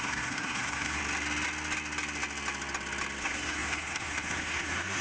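Vintage Vespa scooter's two-stroke engine idling with a slightly uneven note. Its revs pick up a little near the end.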